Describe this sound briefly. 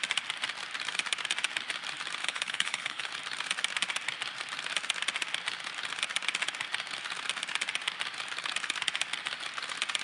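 Long train of HO scale model coal cars rolling past, their wheels clicking and rattling on the track in a dense, steady clatter.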